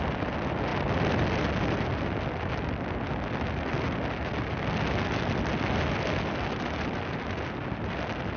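Wind buffeting the microphone on a speedboat under way: a loud, steady rush, with the boat's motor and water noise blended in.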